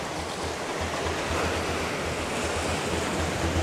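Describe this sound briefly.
Surf washing against a rocky shore.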